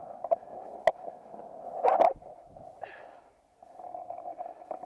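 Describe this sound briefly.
Skateboard on concrete.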